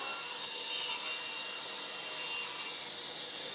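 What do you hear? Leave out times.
Table saw ripping a narrow strip off a hardwood board fed along the fence with a push stick, with steady blade-cutting noise.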